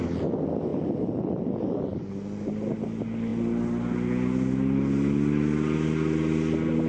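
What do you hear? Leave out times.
Tow plane's piston engine and propeller running at a low steady pitch.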